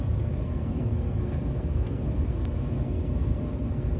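Steady low rumble of background noise, with a couple of faint ticks about two seconds in and again a little later.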